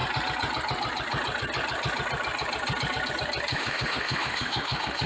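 Cub Cadet 122 garden tractor engine idling, with a fast, even beat of about nine pulses a second.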